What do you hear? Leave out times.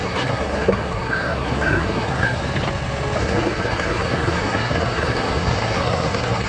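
John Deere 750L crawler dozer working, its engine running steadily.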